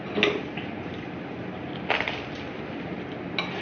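Metal cutlery clinking and scraping on ceramic plates: a few short, separate clinks, with a quick cluster about two seconds in and two more near the end.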